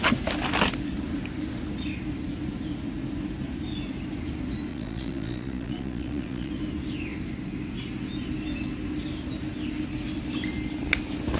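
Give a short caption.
Steady low background hum.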